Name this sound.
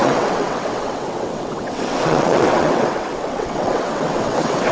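sea waves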